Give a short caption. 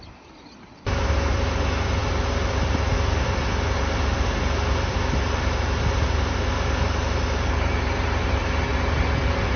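Diesel railcar engine running steadily with a deep rumble and a steady drone.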